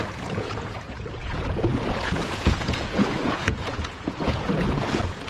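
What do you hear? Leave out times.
Kayak paddle strokes splashing, with shallow river water rushing around the hull, as the kayak is paddled hard upstream through a rough, rocky riffle. The water noise is continuous and swells with each stroke.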